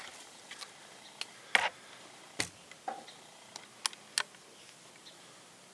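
Handling noise from a handheld camera: a handful of sharp clicks and knocks, the loudest a thump about one and a half seconds in, then a short rustle near the end.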